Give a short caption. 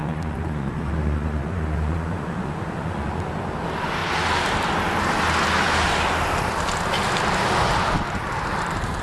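Motor vehicle traffic: a steady low engine hum.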